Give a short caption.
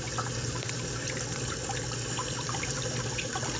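Submersible sump pump running with a steady electric hum while water churns and splashes in the flooded sump pit as the pump draws the level down. The pump is keeping up with the inflow.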